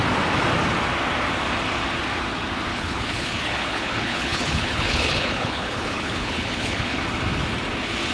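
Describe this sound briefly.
Claas Jaguar 970 forage harvester's MAN V8 engine running steadily under load while chopping maize, with the rushing of chopped crop blown from the spout.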